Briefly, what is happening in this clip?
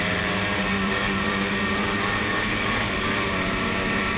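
Snowmobile engine running under power at steady high revs.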